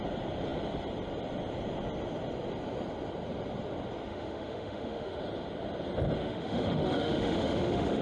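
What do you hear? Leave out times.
Ocean waves surging and breaking against the rocks, mixed with wind buffeting the microphone.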